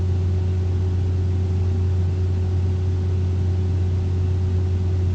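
Steady low electrical hum with a faint higher tone over constant hiss: the recording's background noise, with no speech or other events.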